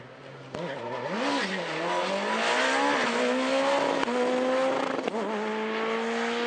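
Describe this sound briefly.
Peugeot 207 S2000 rally car's engine, first further off with revs rising and falling.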